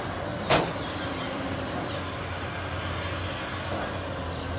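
Cat 6015B hydraulic mining excavator's engine running steadily under load while it loads a dump truck, with a single sharp clank about half a second in.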